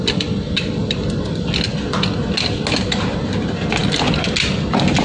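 Utility knife cutting the tape and cardboard along the top of a cardboard box, with scattered scrapes and light clicks as the box is handled.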